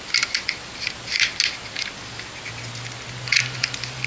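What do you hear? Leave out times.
Hard plastic parts of a Combiner Wars Megatron figure and its DX9 add-on pieces clicking, scraping and knocking together as they are handled and fitted. The clicks come irregularly, with quiet gaps between them.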